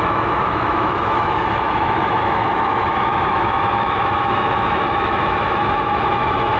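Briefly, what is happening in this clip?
Airbus A220-300's Pratt & Whitney PW1500G geared turbofan engines running at takeoff power on the departure roll: a loud, steady jet rush with a whining tone that drifts slightly lower in pitch.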